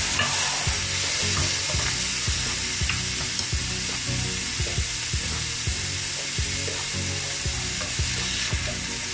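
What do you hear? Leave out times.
Diced chicken sizzling as it fries in oil in a nonstick pan, nearly cooked, with a spoon stirring and scooping and small clicks of the utensil against the pan.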